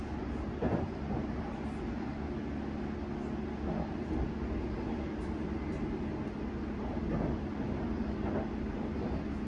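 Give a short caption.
Inside a London Underground Metropolitan line S8 Stock train running at speed: a steady low rumble with a hum underneath, and now and then a knock from the running gear.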